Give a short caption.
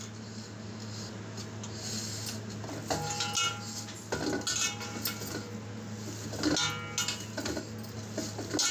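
A stainless steel plate clinking and knocking as hands press and shape a log of biscuit dough in it. The clinks come in four short clusters with a brief metallic ring.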